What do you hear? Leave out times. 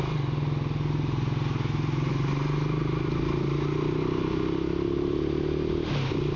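Honda TMX 155's single-cylinder four-stroke engine running through a Takasago stock-type muffler while riding. The exhaust note rises in pitch under throttle and drops back at gear changes several times.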